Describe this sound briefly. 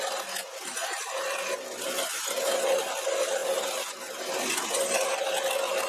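Vertical metal-cutting bandsaw running, its blade cutting a thin steel plate with a steady rasping scrape.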